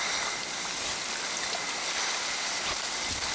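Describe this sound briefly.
Tap water running into a stainless-steel sink and splashing over a lotus root as it is rubbed clean by hand, with small knocks and splashes.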